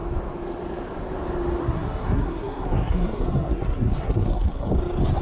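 Bixby electric kayak motor running in its lowest gear with a steady hum, holding the kayak in position against the tide, with gusty wind on the microphone. A few light clicks sound in the second half.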